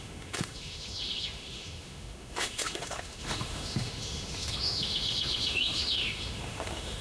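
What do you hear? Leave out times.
A small songbird sings a rapid trill, with scattered knocks and taps from handling gear and fish in an inflatable boat.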